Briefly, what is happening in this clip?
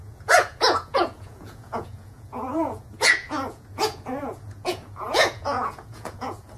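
Small fluffy puppy barking over and over at its own reflection in a mirror.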